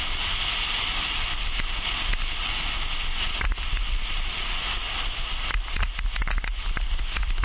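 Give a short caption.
Steady rush of wind buffeting a bicycle-mounted camera's microphone, with tyre rumble on a dirt road.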